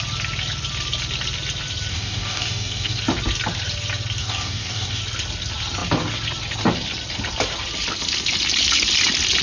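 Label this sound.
frying and chopping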